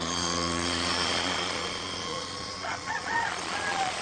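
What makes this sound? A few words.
rooster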